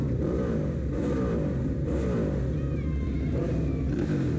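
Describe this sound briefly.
Ducati Hypermotard's L-twin engine under way, revving up and falling back again and again through the gears.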